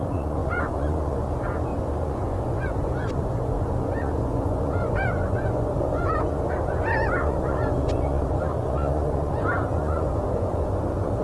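Flock of snow geese calling: scattered short, high honks, busiest around the middle, over a steady low rumble.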